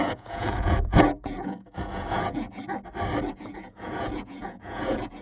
Umeå. Violin makers workshop.
Touching the plate. Planing. (Piezo mic)